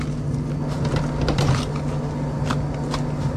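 Hands handling and folding a soft flour tortilla taco on a plastic plate: faint rustles and small clicks, a slightly louder one about one and a half seconds in, over a steady low hum.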